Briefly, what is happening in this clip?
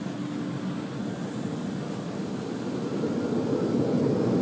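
Automatic car wash heard from inside the car.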